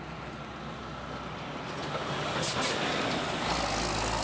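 Diesel semi-truck approaching and passing close by, its engine growing steadily louder, with a deep low rumble coming in near the end as it draws level.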